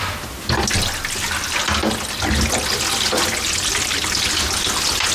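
Water running down through a kitchen sink's white PVC drain pipes and trap: a steady rush of water broken by a few irregular sharp knocks or plops.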